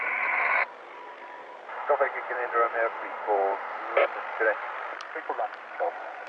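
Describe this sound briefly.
Air traffic control radio on an airband scanner.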